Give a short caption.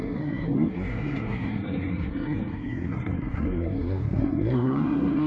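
Motocross dirt bike engine revving up and down as the bike is ridden, its pitch rising and falling several times.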